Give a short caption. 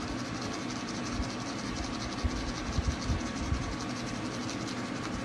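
Battery-powered toothbrush buzzing steadily as it brushes a dog's teeth, with a rapid fine rattle over the hum.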